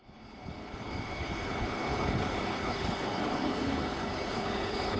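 MÁV-START class 480 electric locomotive rolling slowly in with its train: a steady rumble with several high steady whine tones from its motors and fans, fading up from silence at the start and growing slowly louder.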